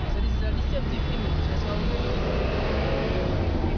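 Street noise: a steady low rumble of traffic, with a slight swell partway through, and indistinct voices of people talking nearby.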